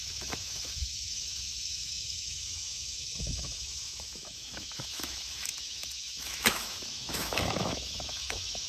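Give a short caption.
A steady high-pitched drone of insects swells and eases in the woods. Over it come scattered small clicks and rustles as a knife cuts golden oyster mushrooms from a log and hands move through leaf litter.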